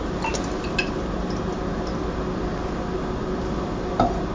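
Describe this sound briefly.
Kitchen and tableware handling.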